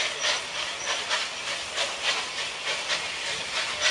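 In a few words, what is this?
steam locomotive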